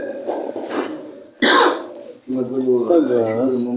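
Indistinct men's voices in a small room, with one short, loud, sudden burst about one and a half seconds in.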